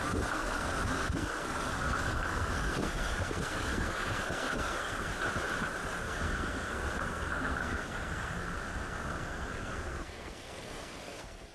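Hurricane-force wind and driving rain from Category-2 Hurricane Sally, with gusts buffeting the microphone. A steady high howl runs through the wind until about ten seconds in, then drops away and the storm noise eases a little.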